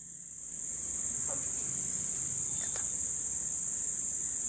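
Crickets chirping in a continuous, steady high-pitched trill.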